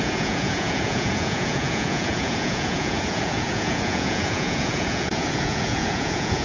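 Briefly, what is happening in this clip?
Waterfall pouring down a rock chute, a loud, steady rush of white water that does not change.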